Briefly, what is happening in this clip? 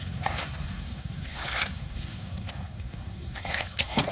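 Intermittent rustling of rice plants and small splashes of shallow muddy water as hands grope through a paddy for fish, over a steady low rumble.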